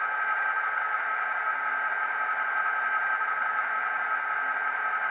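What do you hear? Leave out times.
ESU LokSound Select decoder playing a GMD 16-cylinder 645 diesel sound file at idle through the HO model locomotive's small speaker.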